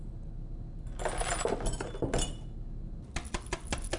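Shards of broken glass tipped from a plastic dustpan into a cardboard broken-glass box. A clinking slide of glass comes about a second in, then a quick run of sharp clinks and taps near the end as the last pieces are knocked off the pan.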